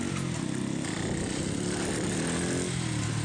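Two small single-cylinder mini motorcycles running as they ride past, their revs dropping about two and a half seconds in as they slow down.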